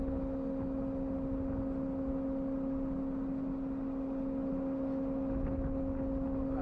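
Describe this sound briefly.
Steady, loud hum of ship's deck machinery, one low tone with its overtone over a rumble.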